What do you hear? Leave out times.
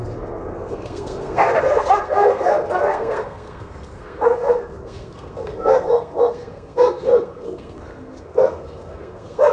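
A dog barking repeatedly in irregular bursts of one to several barks.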